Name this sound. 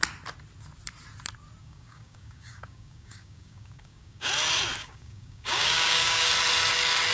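electric motor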